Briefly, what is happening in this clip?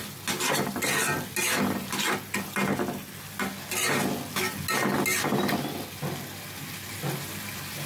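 A steel spoon stirring and scraping a thick, cooked-down tomato bhaji in a black pan, the food sizzling over the heat.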